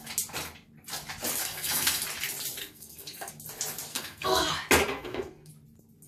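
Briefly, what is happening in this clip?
Water sloshing and splashing as a child gulps down a small plastic bottle of water, with a run of sharp crackles throughout.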